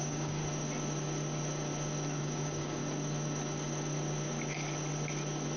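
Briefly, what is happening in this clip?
Steady low electrical hum and a thin high whine of room tone, with a few faint ticks from small parts being handled on a workbench.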